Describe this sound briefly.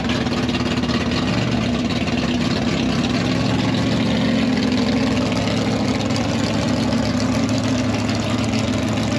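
Drag race car engines running: a steady low drone with a few falling pitch sweeps.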